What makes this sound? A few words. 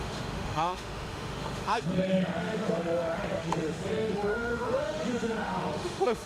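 voices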